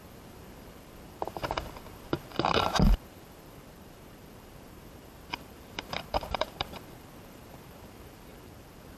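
Handling noise on the camera: two short clusters of clicks and scrapes, the first, about one and a half seconds in, the louder, over a faint steady hiss.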